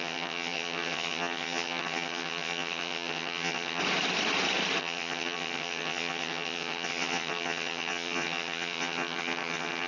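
Metal lathe running steadily, its chuck spinning a pipe while the tool cuts an external thread into the pipe end. A single sharp click near the end.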